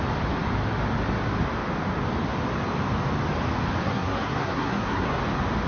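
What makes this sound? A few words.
road traffic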